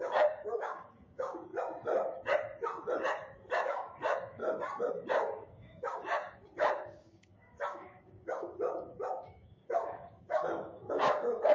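Dogs in shelter kennels barking, short barks following one another several times a second, with brief lulls a little past the middle.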